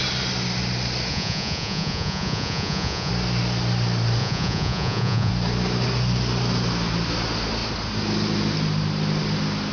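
Car traffic driving through an intersection close by: engine hum and tyre noise, swelling as a car passes close about five and a half seconds in and again near the end.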